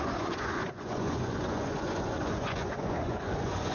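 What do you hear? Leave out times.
Skateboard wheels rolling over rough street pavement. Sharp clacks from the board, tail pops and landings, break in several times across a run of short clips.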